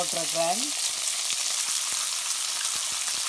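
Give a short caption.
Chopped onions and shallots sizzling in hot oil with whole spices in a pan: a steady frying hiss.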